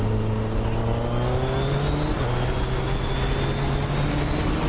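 Suzuki Hayabusa's inline-four engine accelerating, its pitch rising, dropping at an upshift a little over two seconds in, then climbing again, with wind rushing over the bike.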